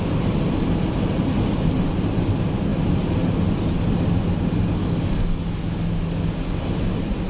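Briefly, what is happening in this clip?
Steady low road and engine noise heard from inside a car cruising on a highway.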